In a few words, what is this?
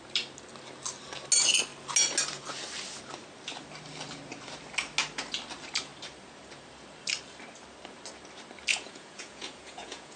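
chopsticks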